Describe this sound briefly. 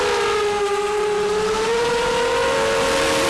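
Brushless motors of a ZMR 250 racing quadcopter (Cobra 2206 2100KV motors on 6x4 propellers) whining in flight, heard from the aircraft's own camera with wind rush on the microphone.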